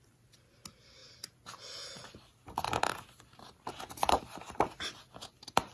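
Sheets of printer paper being handled and turned over on a wooden table: a soft sliding rustle, then a run of short paper crackles and taps.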